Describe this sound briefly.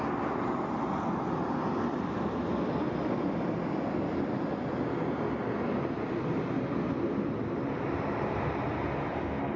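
Embraer Phenom 300 business jet on landing approach.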